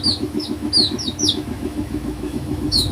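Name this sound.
chick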